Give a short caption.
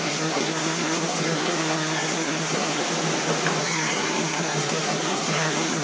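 Steady whir of a running fan with a low hum under it, unchanging throughout.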